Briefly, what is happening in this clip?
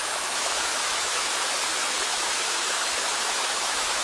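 Mountain stream splashing down a small cascade over boulders: a steady, unbroken rush of water.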